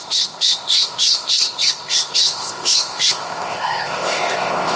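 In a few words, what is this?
monkey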